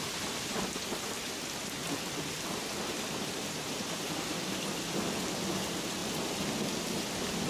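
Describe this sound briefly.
Steady heavy rain during a thunderstorm, with thunder rumbling underneath.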